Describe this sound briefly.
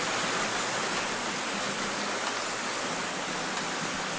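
Fast river water rushing and splashing over rocks in rapids, loud and steady.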